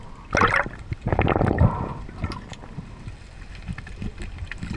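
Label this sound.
water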